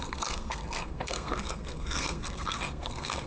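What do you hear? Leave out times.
Close-miked eating sounds: a person chewing McDonald's french fries, with frequent short, sharp crunches and clicks at an irregular pace.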